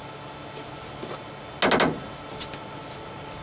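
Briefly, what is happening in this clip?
Cordless power driver running in short bursts, the later ones a rapid hammering rattle, driving screws to fasten a wooden brace post to the camper's roof framing.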